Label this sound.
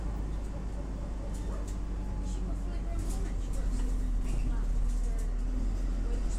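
bus engine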